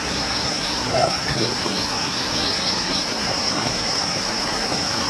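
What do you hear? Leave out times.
Steady high-pitched drone of an insect chorus in tropical forest, with runs of short faint chirps repeating beneath it.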